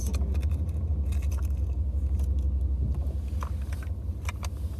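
Steady low rumble of a car riding along, heard from inside the cabin, with scattered small clicks and rustles over it.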